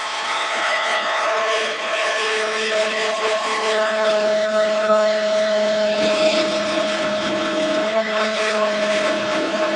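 Oscillating multi-tool running at a steady, even pitch as its blade plunge-cuts into a 1x12 pine board, with the blade rasping in the wood.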